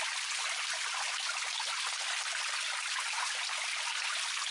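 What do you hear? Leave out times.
A thin jet of water from a stone statue fountain splashing steadily into a pond: a continuous trickle and patter of small drops.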